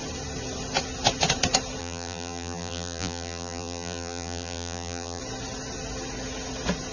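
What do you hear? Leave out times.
Sharp clicks and taps from handling a multimeter's test probes and a CRT television's circuit board.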